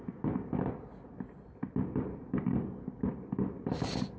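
Distant fireworks display, about 2 km off: an irregular string of a dozen or more sharp bangs from shells bursting, with a brief hiss near the end.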